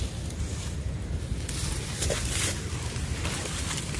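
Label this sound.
footsteps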